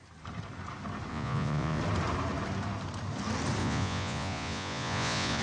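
BMW E30 engine revving hard as the car drives toward the camera, pitch rising and falling with the throttle. It gets louder about half a second in, and a hiss of tyres and loose dirt builds near the end.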